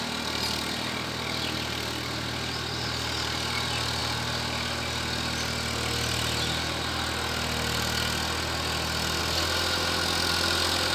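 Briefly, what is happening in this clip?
Massey Ferguson 1035 DI tractor's three-cylinder diesel engine running steadily under load while puddling a flooded paddy field.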